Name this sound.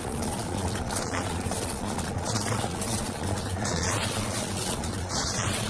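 paint spinner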